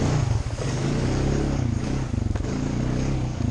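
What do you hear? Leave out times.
ATV engine running along a rough forest trail, its revs rising and falling, with rattling and knocking as the machine jolts over roots, branches and leaf litter.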